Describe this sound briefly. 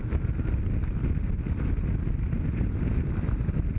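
Wind buffeting the microphone while a Honda CB 500 is ridden at track speed, with the bike's parallel-twin engine running steadily underneath.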